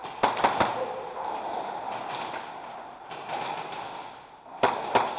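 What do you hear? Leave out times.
Sharp snaps of airsoft guns firing and BBs striking hard surfaces, in scattered single shots and short clusters. Under them runs a continuous rustling of gear and movement.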